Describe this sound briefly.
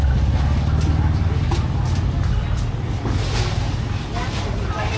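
Motor scooter engines running close by.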